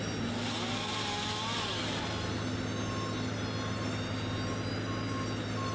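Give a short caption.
Bucket truck engines running with a steady low hum.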